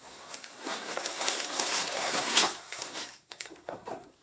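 A cardboard LEGO set box being opened and emptied out: the box flap scraping and the plastic bags of bricks rustling and crinkling as they slide out onto the table. The rustling dies down about three seconds in, leaving a few light knocks.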